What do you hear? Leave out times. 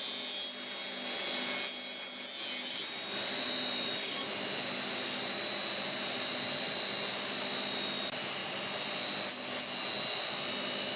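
Spindle moulder (shaper) running and cutting the edge of a wooden workpiece held on a template jig. There is a loud, steady high-pitched cutting noise over the motor for most of the time.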